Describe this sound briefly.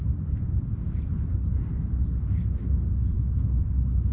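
Insects droning steadily at one high pitch over a constant low wind rumble on the microphone.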